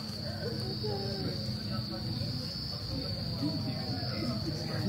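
Crickets trilling steadily at night in a high, unbroken chorus, over a low steady hum and a faint murmur of distant voices.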